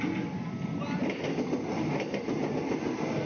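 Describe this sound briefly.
KRL electric multiple-unit commuter train passing close by, its wheels clattering over the rail joints above a steady rush of running noise.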